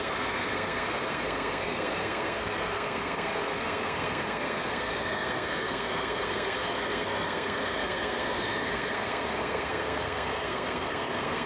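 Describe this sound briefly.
The small motor of a homemade egg-and-cardboard model helicopter spinning its cardboard rotor.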